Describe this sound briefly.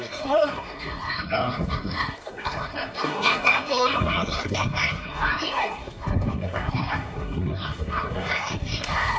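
Many children shouting and calling out over one another, a continuous chatter of young voices at play.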